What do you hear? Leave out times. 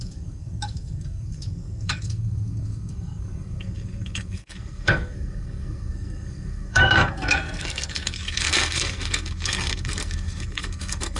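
Teriyaki-marinated steak pieces tipped into a hot oiled nonstick frying pan, frying and sizzling, with a spoon stirring and clicking against the pan.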